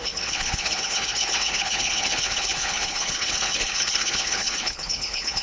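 Bench drill press running, its bit boring into a clamped block: a steady motor tone under a loud gritty cutting noise, easing briefly near the end.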